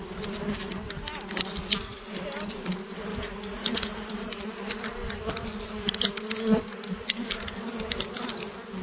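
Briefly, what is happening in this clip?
Honeybee swarm buzzing in the air as it is brushed into a hive box: a steady hum with a lower and a higher tone, and scattered sharp ticks.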